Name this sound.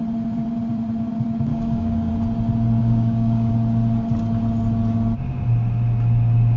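equipment hum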